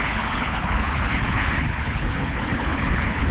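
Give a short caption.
Steady road traffic noise, a continuous rumble of passing vehicles that stays loud throughout.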